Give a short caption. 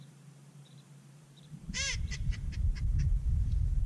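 Ducks calling.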